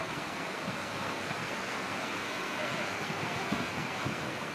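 Sea waves washing and breaking against a concrete harbour breakwater, a steady rushing wash, with a few low wind thumps on the microphone.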